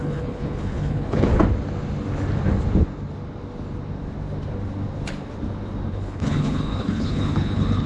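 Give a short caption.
Public-transport vehicle running with a steady low hum.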